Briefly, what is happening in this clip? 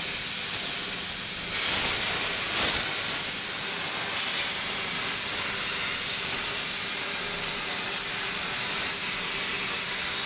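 CNC plasma cutting table cutting out plates from 6 mm steel plate: the arc's loud steady hiss with a thin high whine, starting suddenly.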